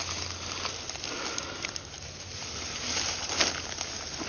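Dry brush and leaves rustling and crackling as a downed whitetail deer is moved and its head lifted, with a few short sharp crackles.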